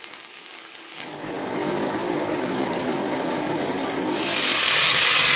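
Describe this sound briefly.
Electric arc welding on steel.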